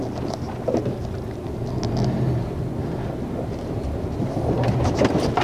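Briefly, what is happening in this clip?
Heavy truck's diesel engine running at low revs, a steady low hum heard from inside the cab.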